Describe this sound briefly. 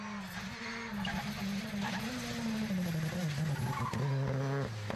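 Citroën C3 R5 rally car's turbocharged four-cylinder engine run hard at high revs, with sharp crackles.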